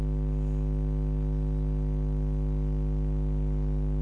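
Steady electrical mains hum: a low buzz with a stack of even overtones that holds unchanged, with no other sound.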